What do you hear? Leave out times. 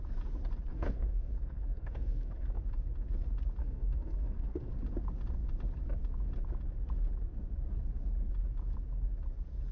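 Jeep Gladiator Rubicon driving slowly over a rough dirt trail: a steady low rumble from the engine and tyres, with scattered knocks and rattles.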